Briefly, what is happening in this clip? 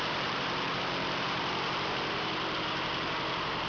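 Continental 4A032 four-cylinder horizontally opposed engine running steadily, turning an airboat propeller; very, very smooth.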